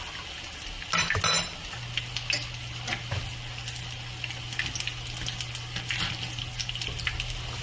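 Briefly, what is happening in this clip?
Hot oil frying in a pan: a faint crackling sizzle with scattered pops.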